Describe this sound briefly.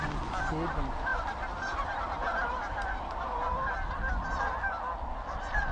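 A flock of waterfowl, likely geese, calling continuously with many short overlapping honks.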